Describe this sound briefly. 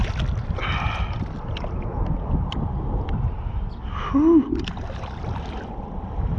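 Speckled trout thrashing and splashing at the water's surface as it is played in and gripped, under steady wind noise on the microphone.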